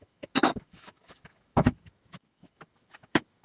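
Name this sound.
miter saw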